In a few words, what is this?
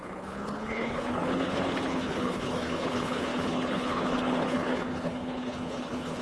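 lawn mower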